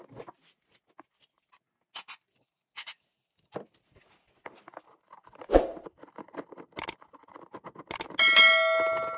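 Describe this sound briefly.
Hands and a screwdriver working on a vacuum cleaner's plastic housing: scattered clicks and knocks of tool on plastic.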